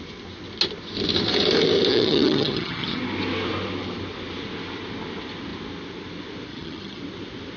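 A sharp click about half a second in, then the rush of a vehicle passing by, swelling to a peak about one and a half seconds in and fading away over the next few seconds.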